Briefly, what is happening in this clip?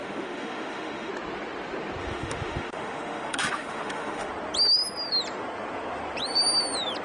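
Steady rush of flowing river water.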